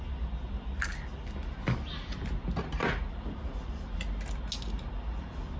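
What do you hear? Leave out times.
Plastic parts of an opened handheld device housing being handled on a wooden desk: a few light clicks and taps.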